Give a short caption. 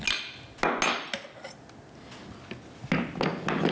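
Metal clanks and knocks from a scissor pipe bender as it is worked through a bend in 15 mm copper pipe.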